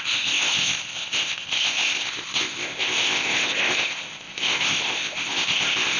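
Thin plastic carrier bags and clear plastic bags rustling and crinkling as hands rummage through them, with loose LEGO bricks clicking and rattling against each other.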